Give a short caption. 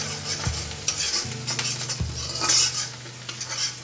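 Chopped onion and chilli-ginger-garlic paste sizzling in hot oil in an iron kadhai, stirred and scraped round the pan with a spatula as the onion nears golden.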